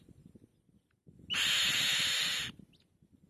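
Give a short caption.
Black-winged kite calls: three harsh, hissing screeches.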